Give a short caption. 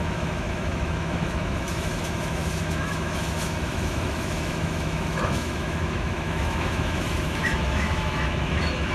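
Cabin sound of a JR 211 series electric train running: a steady rumble of wheels on rail with a motor hum.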